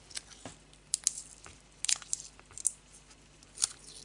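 Adhesive tape being wound by hand around a thin wire stem, giving irregular crinkles and sharp crackles.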